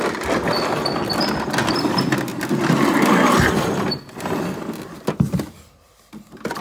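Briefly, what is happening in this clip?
A plastic toy vehicle pushed along a hardwood floor.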